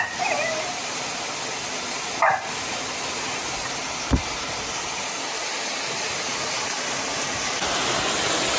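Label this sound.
dog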